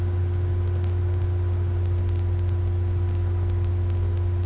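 Steady electrical hum with a strong low drone and a fainter higher tone over even hiss: mains hum and static on the recording, with no other sound.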